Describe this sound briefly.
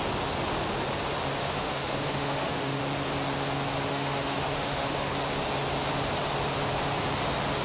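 Onboard sound of a large electric-powered RC model Piper PA-18 in flight: a loud rush of wind over the airframe and camera, with a steady hum from the electric motor and propeller.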